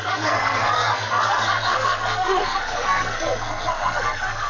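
Several voices at once in a commotion, laughter-like cries and excited shouts overlapping, over a steady low hum.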